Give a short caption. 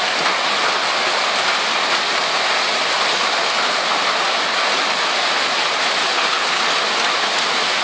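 Heavy hailstorm.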